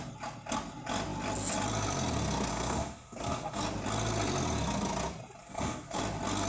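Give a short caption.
Toyota Dyna 115 PS truck's diesel engine revving in four surges with short dips between, working under load as the fully laden truck tries to pull out of deep mud.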